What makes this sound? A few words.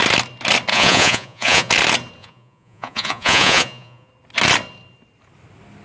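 impact wrench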